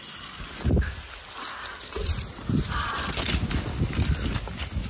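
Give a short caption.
Handling noise as a phone camera is carried and set down.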